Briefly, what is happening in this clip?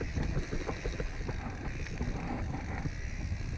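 Wind rushing over the microphone and the rumble of a mountain bike rolling fast down a dry, leaf-covered dirt trail, with frequent knocks and rattles from the bike as it goes over bumps.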